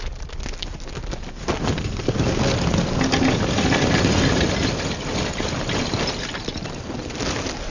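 Charcoal poured into a perforated metal charcoal pan: a dense clatter of many small pieces that builds about one and a half seconds in, is loudest around the middle and thins out toward the end.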